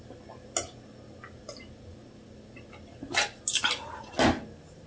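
A person drinking from a plastic cup: a few soft swallowing clicks about a second apart, then a cluster of short mouth sounds and one sharp, loud click a little before the end.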